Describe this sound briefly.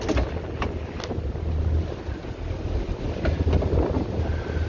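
Wind buffeting the microphone on the open deck of a sportfishing boat, in uneven gusts over the boat's running noise and the sea, with scattered sharp clicks and knocks.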